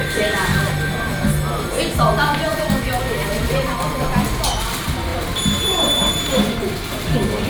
Longjing Station, 台中市龍井區龍泉里 - In the station hall
In the station hall
Longjing District, Taichung City, Taiwan